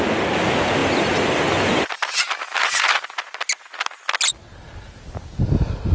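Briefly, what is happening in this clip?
Outdoor ambience.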